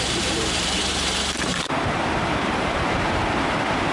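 A vehicle engine idling with a steady low hum, a few sharp clicks, then an abrupt change about two seconds in to a steady rushing noise.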